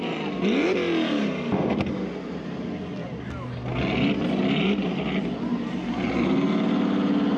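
Ford Mustang's engine revving in rising blips after a burnout, then held at steady revs near the end.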